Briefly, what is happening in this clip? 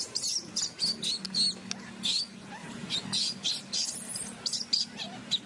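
Baby macaque squealing in a rapid series of short, shrill cries, the distress cries of an infant being handled roughly by an adult.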